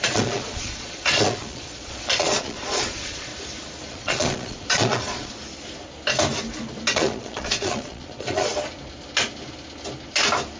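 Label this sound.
cooking pot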